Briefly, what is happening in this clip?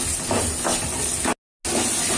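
Diced half-boiled potato and carrot frying in ghee in a non-stick kadai: a steady sizzle.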